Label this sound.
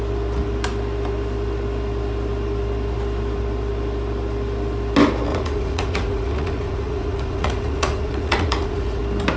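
hammering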